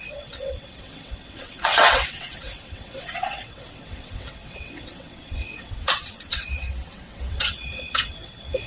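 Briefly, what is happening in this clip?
Close-miked eating of fried worms and mole crickets: scattered sharp crunches and clicks, with a metal spoon clinking against the plate now and then.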